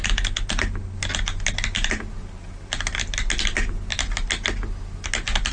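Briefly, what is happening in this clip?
Typing on a Novelkeys NK65 Entry Edition mechanical keyboard.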